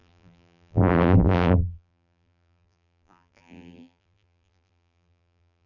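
Two short, loud puffs of breath close to the microphone, about half a second apart, then a faint murmur a couple of seconds later.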